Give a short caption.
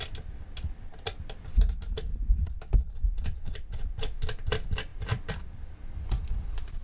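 Small Phillips screwdriver turning a screw out of a metal antenna bracket.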